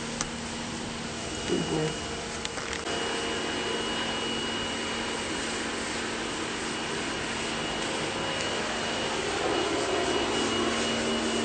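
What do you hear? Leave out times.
A steady mechanical drone like a running motor.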